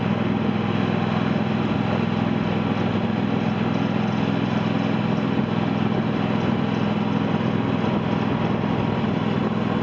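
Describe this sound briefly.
V-twin Kohler engine of a John Deere-built Sabre lawn tractor running steadily and evenly, a smooth runner.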